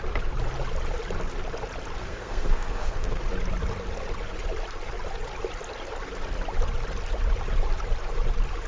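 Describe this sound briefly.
Shallow mountain stream running over rocks.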